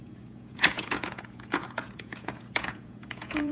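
Plastic lip gloss and lipstick tubes clicking and knocking against each other and a clear plastic drawer as a hand sorts through them, with a handful of separate sharp clicks, the loudest about half a second in. A short steady hum follows near the end.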